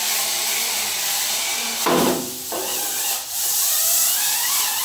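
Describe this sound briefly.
Hurricane Spin Scrubber's battery-powered motor whirring as its spinning brush scrubs a wet, foamy tiled floor, the whine wavering up and down in pitch. A few sharp knocks break in now and then.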